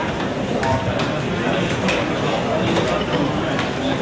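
Indistinct voices and chatter in a large, echoing hall, with a few light clicks or taps.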